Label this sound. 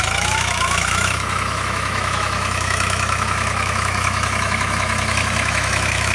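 tractor engine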